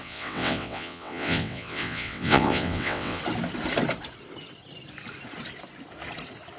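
Water splashing and lapping around a fishing kayak, with irregular sharp splashes and knocks.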